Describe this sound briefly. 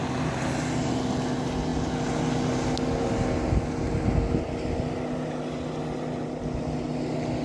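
Small motorboat's engine running at speed as the boat passes along the shore.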